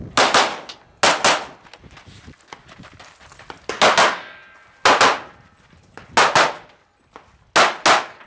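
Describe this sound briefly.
Handgun fired in rapid practical-shooting strings: well over a dozen shots in pairs and quick runs.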